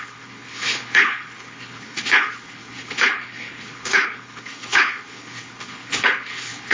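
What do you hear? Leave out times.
Kitchen knife dicing an onion on a cutting board.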